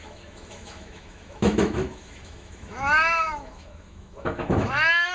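Siamese cat giving two long, loud meows that rise and fall in pitch, about two and a half and four and a half seconds in. A short sharp noise comes about one and a half seconds in.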